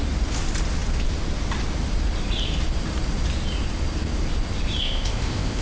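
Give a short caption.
Rural ambience.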